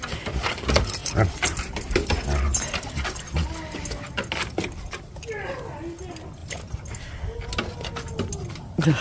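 Two wolfdogs play-fighting: collar tags jingling and clinking in quick irregular clicks as they mouth and wrestle. A few faint dog vocalizations come in the middle and second half.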